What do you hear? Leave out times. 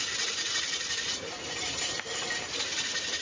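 The bull-race rig's wooden beam and spoked wheel grinding and creaking around the central pivot as a yoked pair of bulls circles the track.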